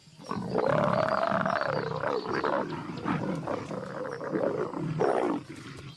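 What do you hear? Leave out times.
A mating pair of leopards snarling and growling.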